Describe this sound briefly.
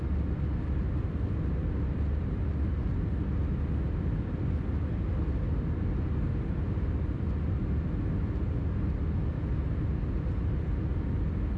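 Steady cabin noise of an Airbus A320-214 in flight: a deep, even rumble of rushing air and its CFM56 engines, heard inside the cabin.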